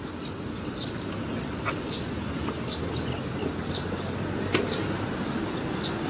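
A small bird chirping over and over, a short high note about once a second. Under it, a faint click or two from the scooter's seat backrest as it is folded down flat.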